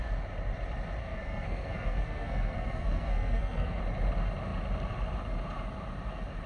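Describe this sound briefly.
KTM 390 Adventure's single-cylinder engine running under way, with wind rumbling on the microphone as the bike gathers speed.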